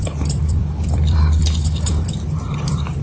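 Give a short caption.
Wooden craft stick stirring metallic paint in a small glass dish: faint scraping with many light clicks of wood against glass, over a low steady hum.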